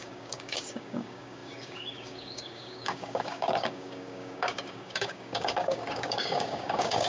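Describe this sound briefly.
Small irregular clicks, taps and paper rustling from die-cut paper pieces being poked out of a thin metal cutting die with a pick tool and from the die-cutting plates being handled.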